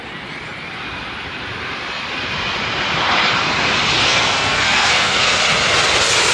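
Boeing 787 airliner on final approach with its gear down, jet engine noise building steadily louder as it comes in low overhead.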